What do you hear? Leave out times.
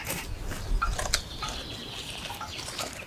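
A metal tool and fingers working coarse, gritty bonsai soil around the base of a trunk, giving a run of small clicks, scrapes and crunches of grit.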